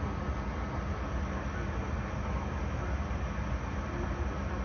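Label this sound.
airliner cabin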